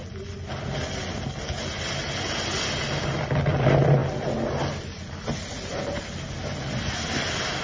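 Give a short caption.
Large soap-soaked tractor sponge squeezed and kneaded in thick suds by a gloved hand.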